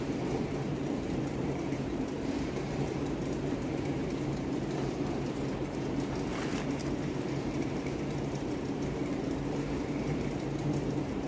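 Stationary exercise bike pedalled steadily under resistance, giving a continuous low whir with a constant hum, and a brief click about six and a half seconds in.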